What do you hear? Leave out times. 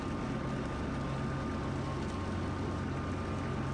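Kubota M4-071D tractor's diesel engine running steadily under load, driving a Woods BW12 batwing rotary mower while mowing. There is a steady high whine over the low engine sound.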